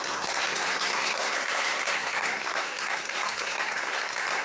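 Audience applauding: dense, fast clapping from many hands that breaks out suddenly and keeps going.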